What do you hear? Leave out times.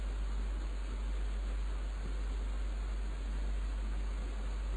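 Steady hiss with a constant low hum underneath: the background noise of the lecture recording, with no other sound.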